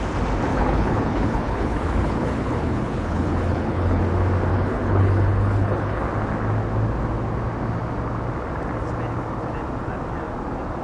Berlin: Vermessungspunkt Friedel- / Pflügerstraße - Klangvermessung Kreuzkölln ::: 24.12.2011 ::: 14:58